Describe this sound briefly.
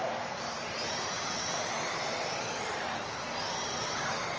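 Several electric 1:10 off-road RC buggies with brushless 'modified' motors racing, their high motor whines overlapping and rising and falling with throttle.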